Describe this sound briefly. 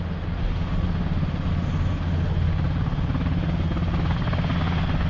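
Dutch NH90 twin-turbine helicopter running on the ground with its rotors turning: a steady low rotor throb over a thin, high turbine whine, growing slightly louder.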